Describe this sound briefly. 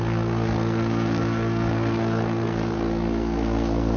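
Super Dragon 450-pound-thrust pulsejet engine running flat out.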